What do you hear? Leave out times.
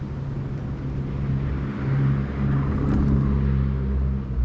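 Street traffic: a steady background of road noise.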